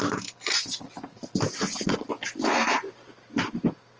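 Cardboard trading-card boxes being handled and moved: a string of knocks and clicks with short scraping rustles, and one longer scrape about three seconds in.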